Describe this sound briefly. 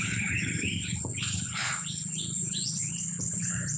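Wild birds calling faintly.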